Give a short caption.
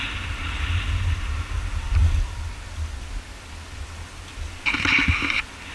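Skate wheels rolling steadily on asphalt, with wind buffeting the camera microphone as a low rumble.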